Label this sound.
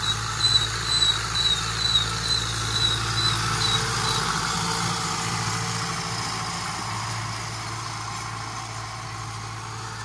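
tractor engine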